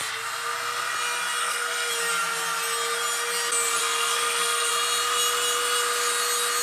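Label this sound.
angle grinder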